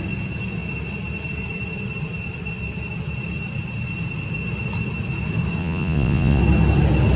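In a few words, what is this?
insect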